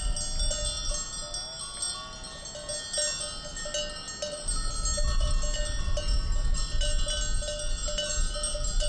Monfurado, Évora, Portugal - Sheep
Sheep grazing in a beautiful July afternoon in Monfurado
Alentejo Central, Alentejo, Portugal